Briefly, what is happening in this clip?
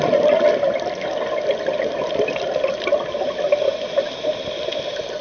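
Scuba regulator breathing heard underwater.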